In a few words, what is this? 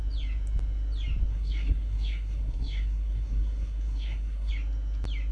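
bird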